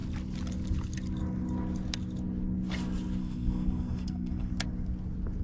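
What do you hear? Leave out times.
A small motor humming steadily at a low pitch, with many short clicks and light taps scattered over it.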